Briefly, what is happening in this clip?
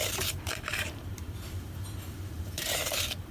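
Red plastic measuring scoop scraping and knocking inside a plastic jar of pink dental die stone powder as level scoops are taken out and tipped into a mixing bowl. Irregular short scrapes and clicks.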